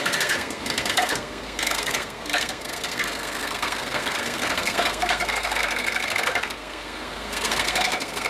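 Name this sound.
wood lathe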